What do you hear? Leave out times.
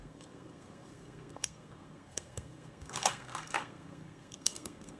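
Small plastic Lego pieces clicking and snapping as they are handled and pressed onto a model: about a dozen irregular, quiet, sharp clicks, some in quick pairs.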